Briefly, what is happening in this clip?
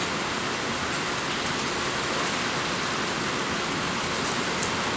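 Steady rain falling: an even, unbroken hiss with a few faint drop ticks scattered through it.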